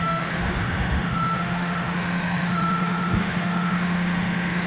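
Steady low hum over an even hiss, with one faint click a little past three seconds in.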